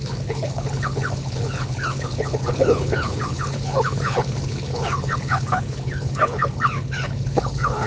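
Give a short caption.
A flock of young fowl calling in many short, repeated chirps.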